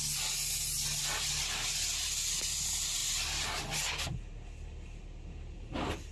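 Car-wash high-pressure water jets spraying against the windscreen, heard from inside the car's cabin as a loud hiss. The hiss drops away about four seconds in and comes back in two short surges near the end, over a low steady hum.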